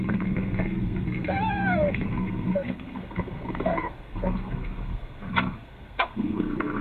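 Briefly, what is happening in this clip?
A nursing mother cat purring in several stretches.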